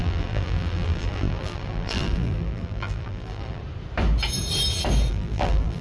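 Heavy meat cleaver chopping goat meat on a wooden chopping block: five sharp thuds, one near two seconds in and four more in the second half, one of them followed by a brief metallic ring.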